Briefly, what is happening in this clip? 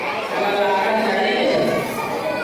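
A man speaking into a hand-held microphone through a loudspeaker, with children's voices in the background.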